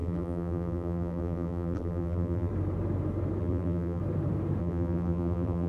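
Steady low drone of a Nissan's engine and road noise heard from inside the cab while driving at speed.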